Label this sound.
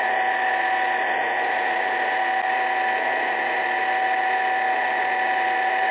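lathe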